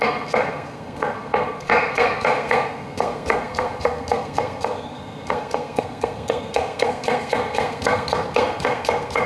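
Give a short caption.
Chef's knife julienning a carrot on a wooden cutting board.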